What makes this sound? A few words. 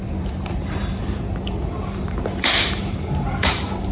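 hand clap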